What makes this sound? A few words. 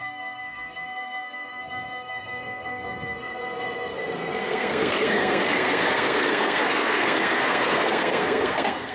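level crossing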